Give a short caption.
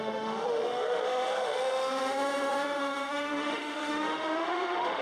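Road-racing motorcycles accelerating hard out of a bend one after another, each engine revving up and rising in pitch through the gears.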